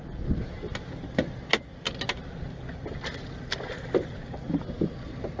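A hooked snook thrashing at the surface beside a boat: a scatter of short, sharp splashes at irregular intervals, with a few low knocks.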